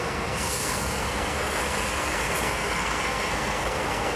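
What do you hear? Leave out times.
Diesel freight train passing close by.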